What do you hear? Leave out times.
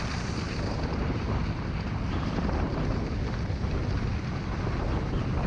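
Wind rushing over the microphone of a skier's body-worn camera during a downhill run, a loud, steady, deep rush, mixed with skis scraping over groomed snow.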